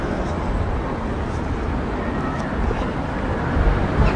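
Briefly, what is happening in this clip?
City street ambience: a steady rumble of road traffic.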